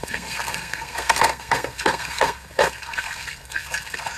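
Knife chopping on a wooden cutting board: a few light taps, then about five sharp strikes roughly a third of a second apart from about a second in.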